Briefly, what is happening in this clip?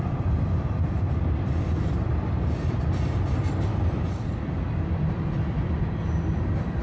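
Freight train cars rolling past on the rails: a steady rumble of wheels and cars.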